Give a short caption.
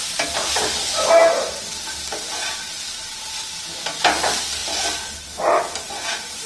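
Shredded cabbage, onion, capsicum and carrot sizzling in butter in a non-stick pan while a spatula stirs and tosses them.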